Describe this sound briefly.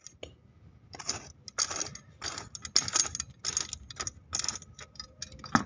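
Metal tongs scraping and clinking in the ash and coals of a clay chulha as the burning embers are raked out.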